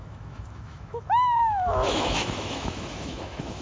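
A single high-pitched cry a little over a second in, rising and then falling in pitch over about half a second, followed by a short burst of hissing noise.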